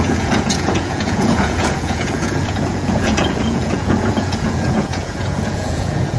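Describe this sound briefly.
Hyundai Robex 300LC crawler excavator's diesel engine running steadily. A few sharp knocks cut across it.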